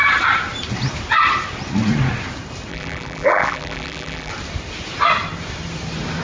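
Dogs play-fighting: four short, high-pitched barks spread over several seconds, with a lower, rougher sound about two seconds in.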